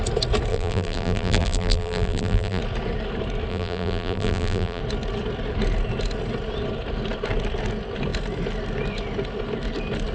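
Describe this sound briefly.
Road bike climbing a steep lane, heard through a camera mounted on the bike: a steady low rumble of tyres on rough asphalt and road vibration, a steady mechanical hum, and a few sharp clicks and knocks from bumps and the bike.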